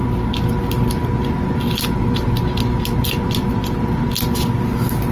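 Small, irregular clicks and light rustles of fingers pressing foam adhesive dimensionals onto a cardstock panel and handling the paper, over a faint steady hum.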